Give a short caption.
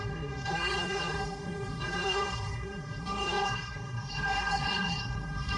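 STM1325 CNC wood router carving a 3D relief in a wooden board.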